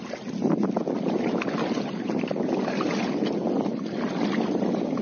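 Shallow seawater sloshing and splashing steadily around legs wading across a rocky reef flat.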